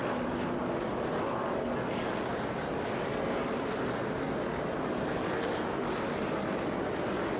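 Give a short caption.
A pack of NASCAR Cup stock cars passing one after another, their V8 engines running loud and steady.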